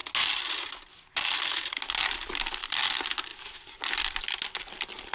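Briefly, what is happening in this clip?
Dried corn kernels being twisted off the cob by gloved hands: a dense, crackling run of kernels snapping loose and pattering into a container.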